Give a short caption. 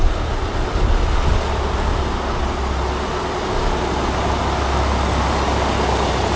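A 2016 Skoda Superb's 2.0 TDI four-cylinder diesel engine runs with a low steady hum as the car drives slowly over wet cobblestones, with tyre hiss from the wet stones.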